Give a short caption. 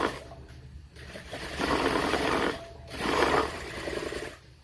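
Sewing machine stitching in three bursts, the last two close together, with a low steady motor hum in between.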